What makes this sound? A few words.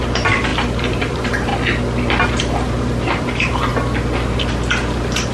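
chewing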